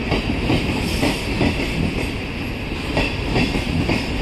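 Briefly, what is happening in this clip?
Double-decker express coaches rolling past as the train pulls out, their steel wheels clattering over rail joints in a dense, irregular run of clicks.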